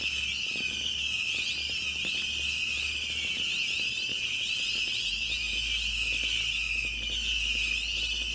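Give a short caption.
Missile Madness multishot firework cake firing whistling pearl penlids in rapid succession: many overlapping shrill whistles, with quick crackles and bangs beneath.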